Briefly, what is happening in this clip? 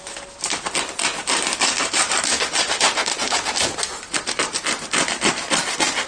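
Kitchen tap spraying water into a stainless steel sink, rinsing cherry tomatoes in a metal bowl.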